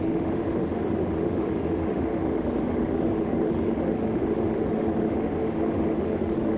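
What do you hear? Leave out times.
Army tugboat's engine running steadily while the tug pushes a barge: a continuous mechanical drone with a steady hum.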